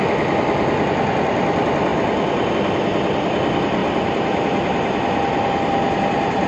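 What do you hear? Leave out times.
Gas burners of a 45-tonne aluminium holding furnace firing.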